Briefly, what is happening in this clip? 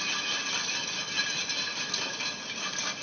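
Chestnuts sizzling and hissing in a pan held over a wood fire.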